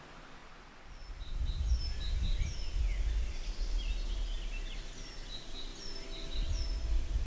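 Forest birdsong: several birds singing repeated high chirps and short whistled phrases, over a loud low rumble.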